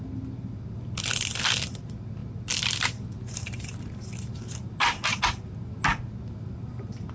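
A deck of tarot cards being shuffled by hand: several short bursts of cards sliding against each other, then four sharp clicks about four and a half to five and a half seconds in.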